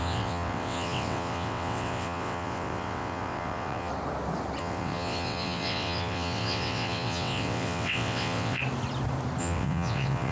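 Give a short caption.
Small birds at hanging backyard feeders.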